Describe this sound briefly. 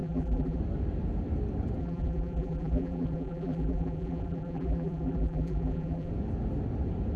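Steady cabin noise of an airliner in flight: a constant roar of engines and airflow, heaviest in the low range, with a faint steady hum.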